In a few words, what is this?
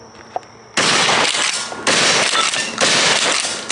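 shotgun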